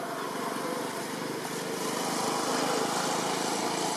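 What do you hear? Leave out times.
A motor vehicle passing by.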